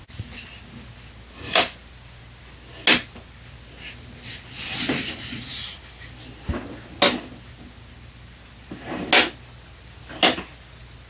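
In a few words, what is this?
space heater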